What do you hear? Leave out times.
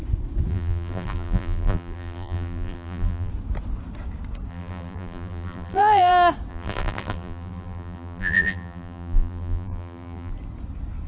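Footsteps and dogs moving along a dirt woodland path.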